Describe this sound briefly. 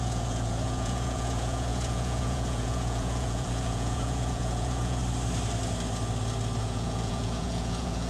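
Tractor-driven wheat thresher running steadily: the Belarus 510 tractor's diesel engine drones under load together with the whirring threshing drum, a constant mechanical hum.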